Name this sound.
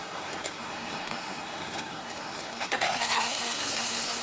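molten metal pour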